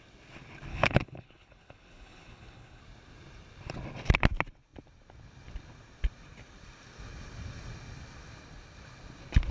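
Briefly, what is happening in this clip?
Wind buffeting the microphone and surf washing against jetty rocks, broken by several loud knocks and handling bumps.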